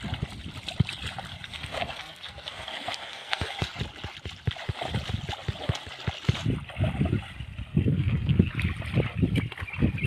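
Muddy pond water splashing and sloshing irregularly as a mosquito net is dragged through the shallows by people wading. It gets louder in the last few seconds.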